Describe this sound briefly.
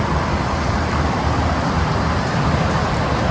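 Ready-mix concrete truck driving past.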